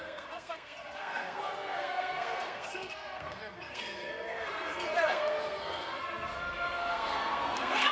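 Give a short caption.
Basketball game in a large gym: voices of players and spectators, a basketball bouncing on the hardwood and sneakers squeaking.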